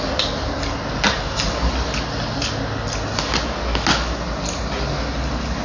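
Mouth sounds of someone eating chicken by hand: irregular small clicks and smacks of chewing, over a low steady hum.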